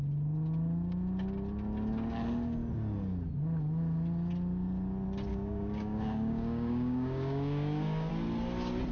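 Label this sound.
car engine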